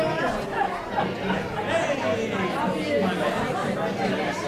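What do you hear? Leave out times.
Many people talking at once, an even hubbub of overlapping conversation with no single voice standing out, echoing in a large hall.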